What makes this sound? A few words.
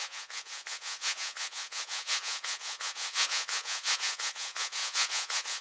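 scraping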